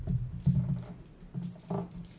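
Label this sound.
playing cards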